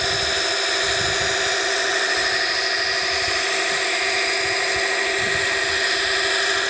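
Small 12-volt mini belt grinder running with a steady motor whine, a knife blade held against the moving abrasive belt adding a grinding hiss.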